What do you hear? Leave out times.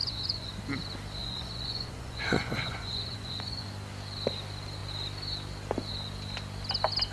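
Crickets chirping in a steady run of quick trills, over a faint low hum.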